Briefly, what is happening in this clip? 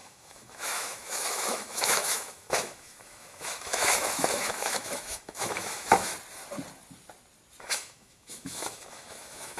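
Paper and cardboard sheets rustling and crinkling as they are lifted and sorted out of a wooden drawer, with scattered knocks and clatter of small objects and wood against wood.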